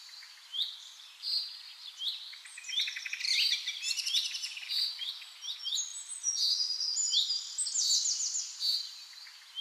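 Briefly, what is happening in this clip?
Several small birds chirping and singing in a busy, overlapping chorus of quick high chirps and trills that carries on without a break.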